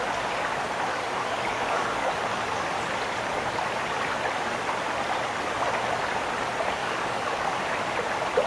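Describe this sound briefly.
A stream running with a steady, faint babble of flowing water.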